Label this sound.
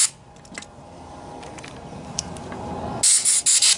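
air blow gun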